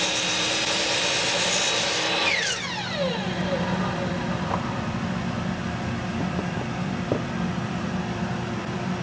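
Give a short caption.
Ridgid miter saw motor spinning up with a rising whine.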